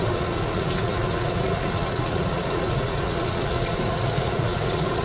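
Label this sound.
frying oil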